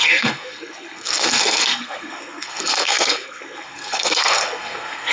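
Washed rice being swept by hand off a steel tray into a pot of boiling water, in three splashing, rattling pours about a second and a half apart.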